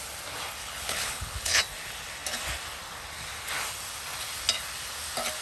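A metal spoon stirring and scraping chicken in coarse garlic masala around an iron kadai, over a steady sizzle of frying. Several sharp scrapes and knocks of the spoon against the pan stand out.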